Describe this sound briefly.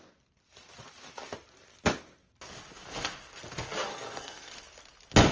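Plastic air-pillow packing crinkling and rustling as it is pulled out of a cardboard box and handled, with four sharp snaps, the last two the loudest.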